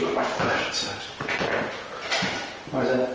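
People talking in a room; speech only, with no machine running.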